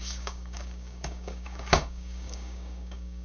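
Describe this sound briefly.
Acer C720 Chromebook being handled.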